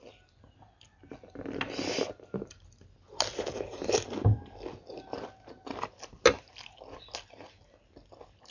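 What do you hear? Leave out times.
Close-miked chewing with crisp crunches, as a puffed, fried pani puri shell is bitten and eaten, in irregular bursts and clicks.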